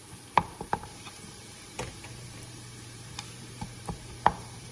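Wooden spatula knocking and scraping against a frying pan as fried rice is pushed aside, a handful of sharp taps over a soft, steady sizzle of the rice and butter frying. The loudest tap comes near the end.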